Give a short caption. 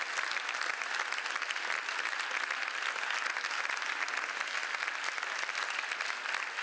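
Theatre audience applauding steadily: many hands clapping in an even, unbroken patter.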